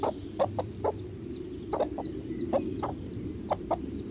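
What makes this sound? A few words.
chickens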